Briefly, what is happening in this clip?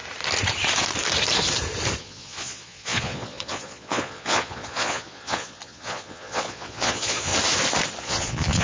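A person walking briskly through deep, dry fallen leaves, the leaves crunching and rustling underfoot in an uneven run of steps.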